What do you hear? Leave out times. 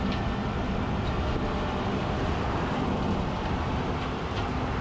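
John Deere S680 combine harvester running under load while harvesting corn: a steady engine and threshing drone that slowly fades as the machine moves away.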